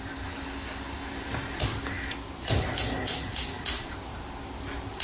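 Sharp clicks over a faint low hum: a single click, then five in quick even succession at about three a second, then one more near the end.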